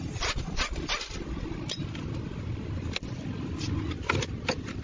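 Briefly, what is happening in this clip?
Sharp knocks and clanks as a car's lower control arm and its bolts are worked on.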